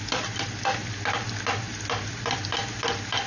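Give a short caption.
Diced red onions going into hot oil in a nonstick frying pan.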